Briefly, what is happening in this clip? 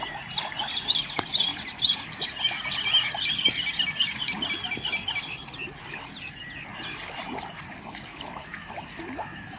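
Birds chirping and calling over the steady rush and trickle of water flowing along a concrete-lined irrigation canal.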